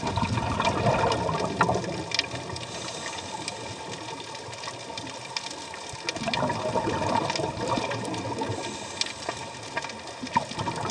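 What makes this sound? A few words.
scuba bubbles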